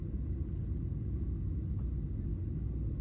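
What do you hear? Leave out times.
Steady low rumble of a Boeing 737's engines and rushing air, heard inside the passenger cabin during the descent on approach to landing.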